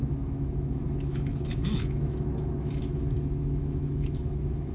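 Steady engine and road drone heard inside a moving car's cabin. A couple of short crunches come about one and a half seconds in and again near the end, from someone chewing crunchy corn snacks.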